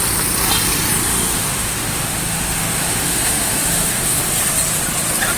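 A heavy container truck's diesel engine running slowly at low revs, a steady low rumble, with motor scooters passing close by.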